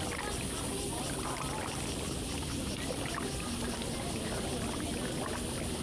Carp Lake, Shoufeng Township - In the lake side
In the lake side, Yacht, Tourists, Hot weather
Zoom H2n MS+XY
28 August 2014, 10:39